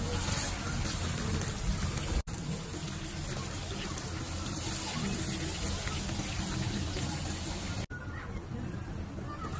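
Chili paste sizzling in a hot wok while stingray pieces are stirred through it. After an abrupt cut, tamarind water is poured in from a bowl with a steady rush of liquid. After a second abrupt cut, near the end, it settles to a quieter simmer.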